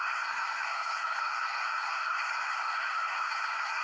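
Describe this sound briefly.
Sound decoder of a Märklin H0 BR 218 model diesel locomotive playing its diesel engine sound steadily from the loco's loudspeaker while the engine stands still.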